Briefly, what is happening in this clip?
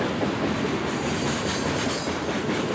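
CSX SD40-3 freight locomotive passing close by.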